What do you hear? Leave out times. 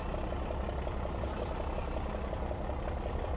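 Boat engine idling steadily: a low drone with a fast, even ticking running through it.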